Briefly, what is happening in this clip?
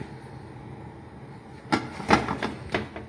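Stainless steel pot lid being set down onto a cooking pot.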